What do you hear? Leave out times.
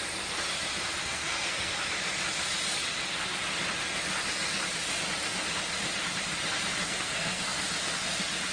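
Heisler geared steam locomotive working steadily past with a steam hiss, pulling a train of logging and excursion cars.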